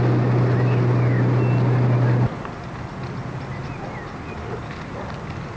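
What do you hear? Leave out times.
Outdoor ambience by open water.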